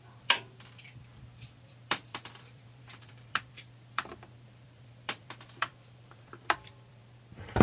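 Scattered light clicks and taps of a screwdriver against the plastic and metal around a Husqvarna 455 Rancher chainsaw's carburetor as the primer bulb is worked free, with a louder clatter of handling near the end. A steady low hum runs underneath.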